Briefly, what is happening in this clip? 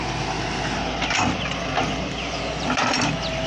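Doosan DX140 wheeled excavator's diesel engine running steadily under hydraulic load, with frequent irregular sharp cracks and scrapes as the bucket drags through soil and brush.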